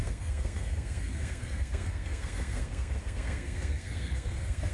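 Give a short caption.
Container wagons of a freight train rolling past close by: a steady, loud rumble of wheels on rail.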